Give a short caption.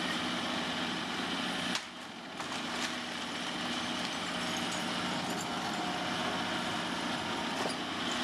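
Caterpillar 349E hydraulic excavator's diesel engine running steadily under load while its demolition attachment crushes and pulls down concrete and brickwork, with debris cracking and falling.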